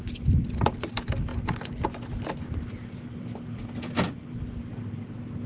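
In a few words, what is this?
ratchet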